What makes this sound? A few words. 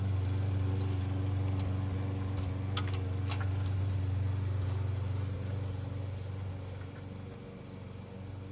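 engine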